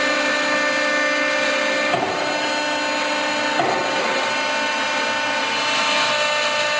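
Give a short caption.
Accurpress 175-ton CNC hydraulic press brake running, its hydraulic pump motor giving a steady whine with several held tones.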